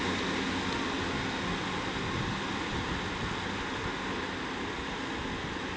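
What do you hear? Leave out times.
Diesel multiple unit train, a Class 158 and a Class 150 coupled, pulling away with its diesel engines running, the sound slowly fading as it moves off.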